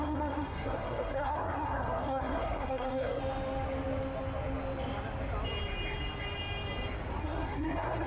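Busy city street traffic with long horn blasts and voices over a steady traffic din; a higher, brighter horn sounds for about a second and a half near the end.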